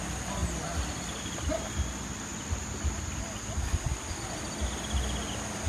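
Open-field ambience with insects trilling faintly and low irregular thumps from the handheld phone being carried. A short call sounds from a distance near the end and is the loudest moment.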